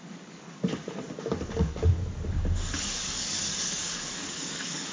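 A few knocks and handling sounds, then, about three seconds in, a kitchen tap is turned on and runs with a steady hiss of water.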